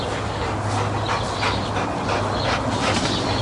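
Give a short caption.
German Shepherd moving at heel on grass, faintly heard as short, irregular soft noises over a low steady hum.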